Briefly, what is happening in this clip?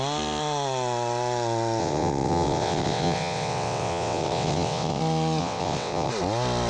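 Stihl 044 two-stroke chainsaw running near full throttle while cutting through a fallen tree trunk, its engine pitch wavering as the chain bites and loads in the wood.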